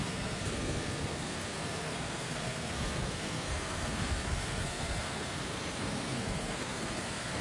Extremely heavy rain with distant thunder. Recorded from my window at home with H2N. No editing.